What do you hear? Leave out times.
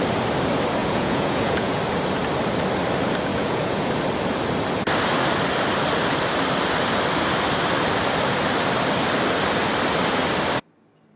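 Floodwater rushing across a road, a steady even rush of noise.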